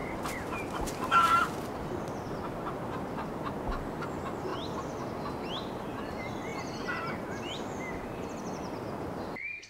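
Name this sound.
birds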